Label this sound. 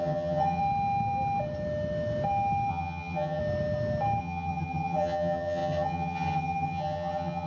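level crossing alarm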